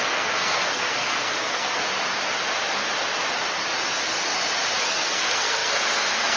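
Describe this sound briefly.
Electric model trains running on the layout's track: a steady, even noise with a faint low hum.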